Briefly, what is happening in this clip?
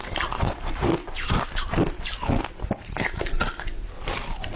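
Crunching and chewing of frozen matcha ice in the mouth, picked up close by a clip-on microphone.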